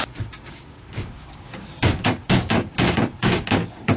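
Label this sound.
power drill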